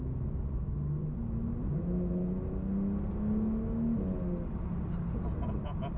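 Porsche 911 Turbo S (992) twin-turbo flat-six heard from inside the cabin while driving. The engine note climbs for about two seconds as the car accelerates, drops at a gear change, then holds steady.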